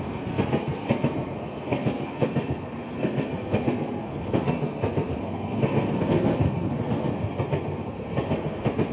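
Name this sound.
train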